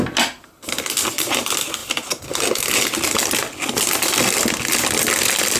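Plastic wrapper of a dog dental-stick treat crinkling and rustling as it is handled and opened, a dense run of crackles starting about a second in.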